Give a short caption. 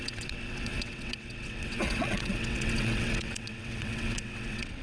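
Sport motorcycle engine running under way.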